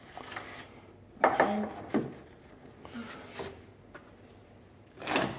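Plastic spice jars being handled on a door-mounted spice rack: a few short knocks and rattles, the loudest about a second in and another near the end.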